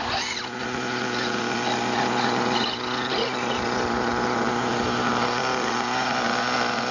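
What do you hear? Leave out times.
HPI Savage XL 5.9's small nitro engine running steadily at a fast idle on the stand, breaking in a tank of fuel.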